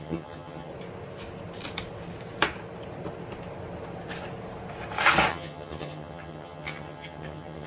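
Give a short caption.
Plastic prying picks clicking and scraping along the glued screen edge and aluminium frame of an iPad Pro, with knocks of the tablet being handled on a table as the screen adhesive is worked loose. A steady hum runs underneath.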